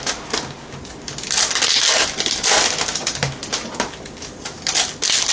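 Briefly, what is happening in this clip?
Foil wrappers of Bowman Chrome trading-card packs crinkling and tearing as packs are opened, with the cards handled and sorted, in irregular bursts of rustling and clicks.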